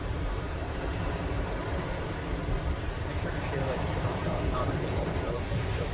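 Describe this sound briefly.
Strong storm wind buffeting the microphone over heavy surf breaking against rocks and a seawall, a dense, steady rush that swells and eases with the waves.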